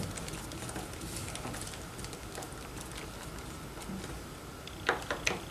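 Hand screwdriver turning screws into a plastic door stopper on a sliding-door rail: faint ticks and light scraping, then a few sharper clicks near the end.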